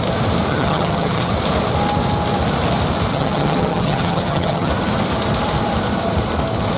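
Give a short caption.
Heavy storm rain pelting a vehicle's roof and windows, a steady dense hiss over a constant low rumble.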